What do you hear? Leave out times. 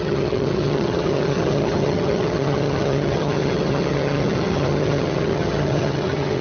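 A vehicle's engine running at a steady cruising speed while driving on a paved road, with wind rushing over the microphone.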